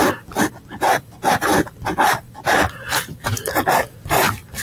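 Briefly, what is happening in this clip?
Drawing strokes scratching across notebook paper close to the microphone.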